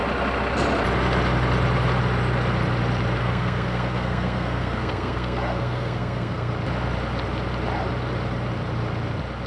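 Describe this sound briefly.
Open-air tour tram's towing vehicle running as the tram drives past and away.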